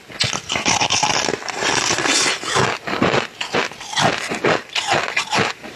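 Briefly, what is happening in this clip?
Close-miked biting and chewing of a soft, translucent purple jelly: a dense run of wet clicks, squelches and small crunches that continues without a break.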